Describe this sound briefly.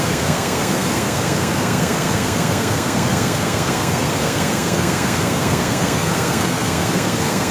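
Steady, loud rush of flowing water, an even hiss and roar that does not change.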